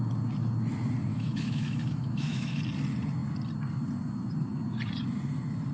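Handheld pump sprayer spraying herbicide onto a freshly cut shrub stump in a few short hisses, over a steady low outdoor rumble.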